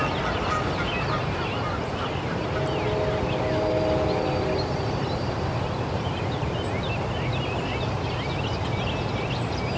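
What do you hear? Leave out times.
Outdoor ambience: many small birds chirping over a steady low rumble.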